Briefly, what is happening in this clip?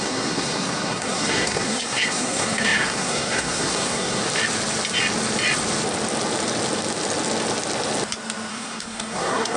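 Food sizzling while it cooks, with light clicks and taps of utensils, over a steady low hum.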